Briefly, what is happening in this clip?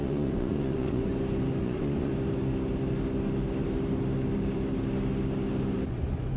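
Steady in-cabin drone of a Toyota Land Cruiser driving at highway speed, engine and tyre noise together.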